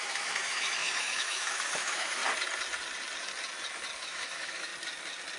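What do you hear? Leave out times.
Small battery-powered model train running on its track: a steady hissing whir from its little motor and wheels that swells as it passes close by, with a couple of light clicks.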